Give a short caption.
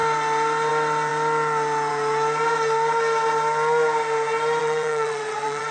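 Twin brushless motors spinning three-blade propellers on a homemade tiltrotor RC aircraft in hover.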